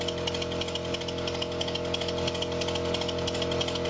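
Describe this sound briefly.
Miniature steam locomotive's motion running fast on compressed air, with a rapid, continuous exhaust beat and mechanical clatter as it drives the axle pump during a water-pumping test.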